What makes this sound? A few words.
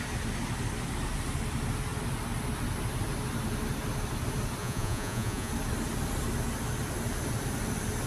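background noise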